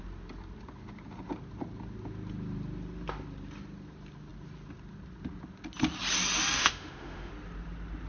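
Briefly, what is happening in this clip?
Cordless drill-driver backing out the screws of a tape deck's wooden back panel.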